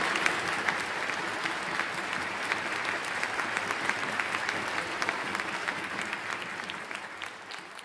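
Audience applauding, a dense steady clapping that fades near the end and stops.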